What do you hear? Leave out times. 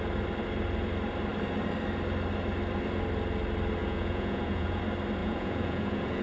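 Diamond DA40 light aircraft's single piston engine and propeller running steadily at climb power after takeoff: a loud, even drone with a strong low hum and no change in pitch.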